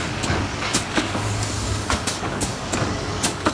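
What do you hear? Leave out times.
CHOVYTING CW-800HCB isothermal bag cutting machine running.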